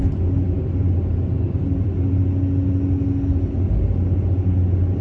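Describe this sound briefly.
Caterpillar 320C hydraulic excavator's diesel engine running steadily under working load while it digs soil and dumps it into a truck. A strong low hum holds throughout, with a higher steady tone that drops out and comes back several times.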